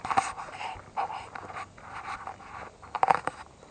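Close, irregular scraping and rustling, with a quick run of clicks about three seconds in.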